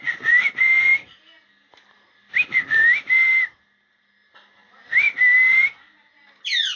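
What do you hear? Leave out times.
Rose-ringed parakeets whistling in repeated bouts of short, chirpy notes around one pitch, a few of them sweeping quickly up or down, with brief pauses between the bouts.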